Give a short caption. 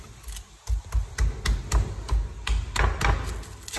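Stone pestle pounding and grinding red chilies and garlic with salt in a stone mortar (cobek).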